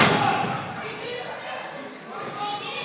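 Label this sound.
wrestling ring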